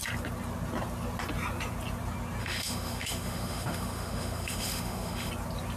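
Close-up eating sounds: chewing and lip smacks, with the wet squish of bare fingers mixing rice into a saucy meat stew, heard as scattered short clicks over a steady low hum.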